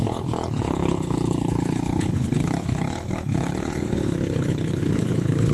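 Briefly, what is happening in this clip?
Motorcycle engines running and revving on a gravel trail, the pitch wavering up and down.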